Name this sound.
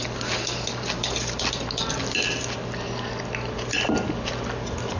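clicks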